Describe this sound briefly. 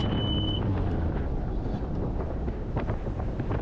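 Bass boat running at speed: heavy wind rush on the microphone with hull and water noise.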